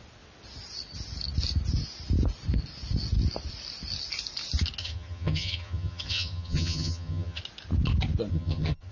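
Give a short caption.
Aerosol spray paint cans hissing in short, repeated passes, with faint knocks and clicks from handling the cans.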